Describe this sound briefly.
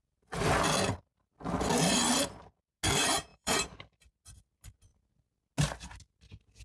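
A chef's knife scraping chopped cabbage off a plastic cutting board into a plastic bowl.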